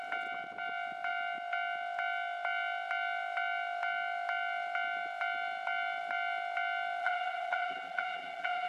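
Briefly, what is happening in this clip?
Japanese level-crossing warning bell ringing in a steady, even pulse.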